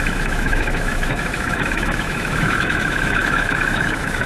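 Johnson outboard motor running steadily, an even mid-pitched hum.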